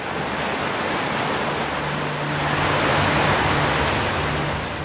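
Sea surf: waves breaking and washing in, a steady rush of water that swells to its loudest about three seconds in.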